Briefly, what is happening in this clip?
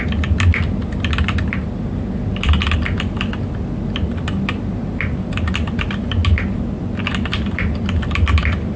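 Typing on an Eclipse FRL mechanical keyboard fitted with a POM plate and Mekanisk Ultramarine switches: quick, continuous keystrokes in runs, with a few short pauses.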